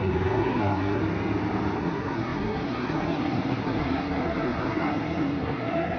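A pack of dirt-track stock cars racing, many engines running loud together, easing off a little near the end.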